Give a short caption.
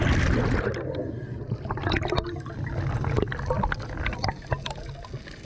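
Scuba diver's exhaled bubbles gurgling and rushing underwater, heard through the camera housing.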